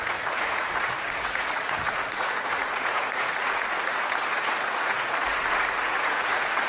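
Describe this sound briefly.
Audience applauding.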